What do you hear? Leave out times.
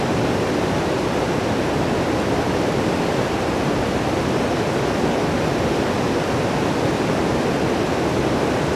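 A fast-flowing stream rushing steadily, an even unbroken noise.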